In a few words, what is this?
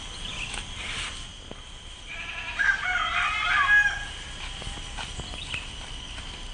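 rooster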